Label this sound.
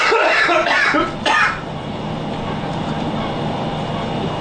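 cough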